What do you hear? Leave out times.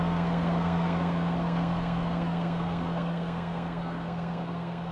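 Sailboat's inboard engine running steadily under way: a constant low drone over a wash of noise, slowly fading.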